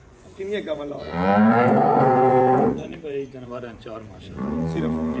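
A cow mooing: one long, loud moo about a second in, then a second, shorter and quieter moo near the end.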